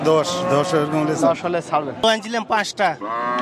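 Cow mooing among cattle; one long, drawn-out moo begins about two and a half seconds in.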